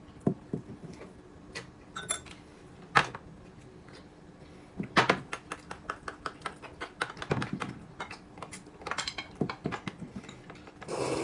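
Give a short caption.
Irregular light clinks and knocks of dishes and eating utensils, with chewing, as people eat a meal at the table.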